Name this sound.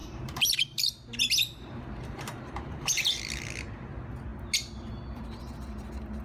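lovebird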